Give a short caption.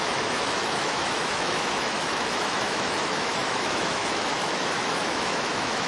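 Whitewater rapids rushing, a steady loud hiss of churning river water.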